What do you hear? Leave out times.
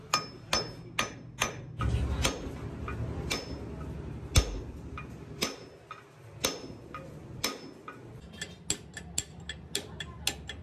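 Steel hammer striking the universal-joint yoke of a truck drive shaft, metal on metal, at times through a punch held against the yoke.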